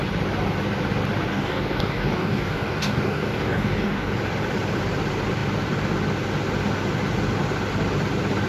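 Steady mechanical hum and hiss of running machinery, with a few faint clicks about two and three seconds in and again near the end.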